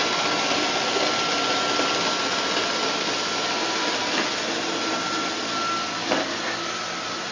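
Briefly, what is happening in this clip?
Robotic vacuum cleaner running.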